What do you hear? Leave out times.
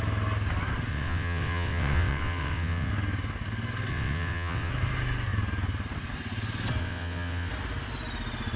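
Suzuki King Quad 750 ATV's single-cylinder engine running on the move, its note rising and falling with the throttle, with two sharp knocks along the way.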